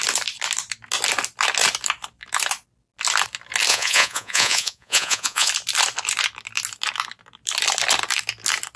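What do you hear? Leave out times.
Plastic packaging being handled, crinkling and tearing in quick irregular bursts as kit parts are unpacked.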